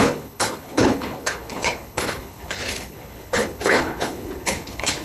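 Stainless-steel bowl of an electric yam pounder being pressed and twisted onto its motor base by hand: a string of irregular clicks and knocks with short scrapes as metal and plastic parts seat together. The motor is not running.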